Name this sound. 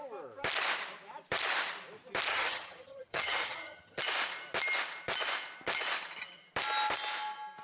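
gunfire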